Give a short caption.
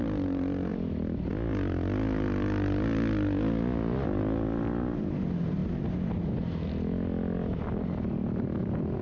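Beta 350 Race Edition's four-stroke single-cylinder dirt bike engine, ridden on a motocross track: it revs up and down over and over, the pitch rising and falling with throttle and gear changes.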